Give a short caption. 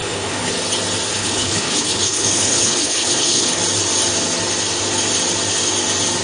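Pegas fine-cut bandsaw running with a thin blade and cutting curved jigsaw-puzzle lines through a squared block of wood. A steady motor hum sits under the hiss of the blade in the wood.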